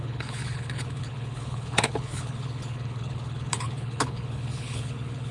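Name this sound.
camping gear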